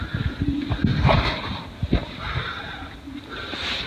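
A sharp knock about a second in and a lighter click about a second later, over faint breathy hiss.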